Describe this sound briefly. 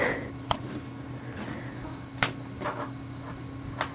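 Plastic water bottles knocking and clicking as a ferret pushes among them.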